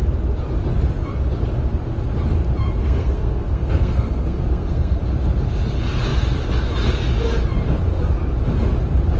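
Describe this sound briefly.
KiHa 40 diesel railcar running at speed, heard from inside the car: a steady low drone of the diesel engine and wheels rumbling on the rails, with a light regular clicking from the track.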